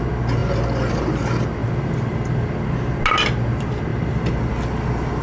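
A single sharp metallic clink of cookware about three seconds in, ringing briefly, over a steady low background hum.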